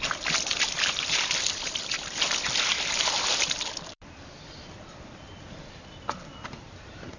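Water poured over fish in a wicker basket, splashing onto the fish and through the weave as they are rinsed. The pour lasts about four seconds and stops abruptly, followed by low background with a single light tap.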